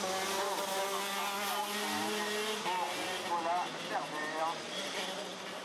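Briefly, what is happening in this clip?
Hill-climb racing cars at full effort, engines revving hard and changing gear, the pitch climbing and dropping again and again as they brake and accelerate through the bends. Tyres squeal along the way.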